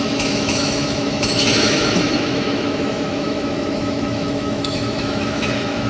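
350-ton double-cylinder hydraulic wheelset press running during wheel press-mounting: a steady hum with occasional short metallic clinks and brief noisy bursts.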